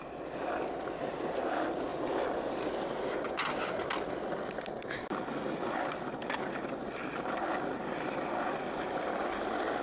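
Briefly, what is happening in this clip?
Skateboard wheels rolling over rough asphalt.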